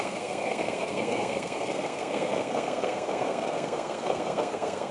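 Homemade copper coil jet alcohol stove burning flat out, its jets giving a steady roar.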